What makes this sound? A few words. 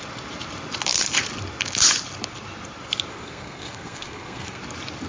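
slime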